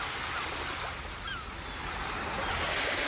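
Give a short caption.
Sea waves washing onto a beach.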